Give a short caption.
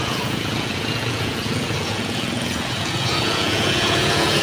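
Street traffic: motor vehicles running and passing, a steady low rumble.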